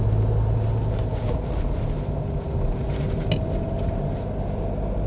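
Steady low hum of engine and road noise inside a Mahindra Scorpio N's cabin while it is driven along the road.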